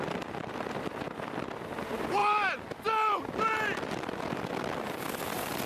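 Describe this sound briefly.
Cars driving at speed.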